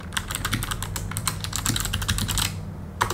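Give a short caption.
Typing on a computer keyboard.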